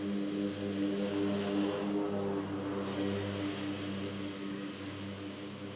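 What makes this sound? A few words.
lawn mower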